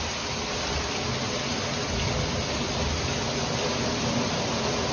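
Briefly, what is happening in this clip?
Torrential rain pouring onto a flooded paved driveway and street: a dense, steady hiss of falling water that grows slightly louder over the clip.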